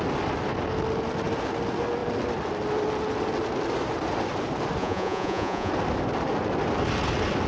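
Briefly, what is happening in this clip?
Yamaha YZF-R6 inline-four engine accelerating.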